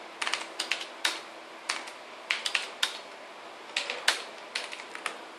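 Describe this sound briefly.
Typing on a beige TVS computer keyboard: runs of quick key clicks broken by short pauses, over a faint steady hum.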